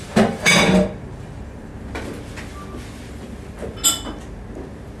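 Dishes clinking and clattering as a smaller plate is fetched: a quick run of ringing knocks about half a second in, the loudest of them, and one more ringing clink about three and a half seconds in.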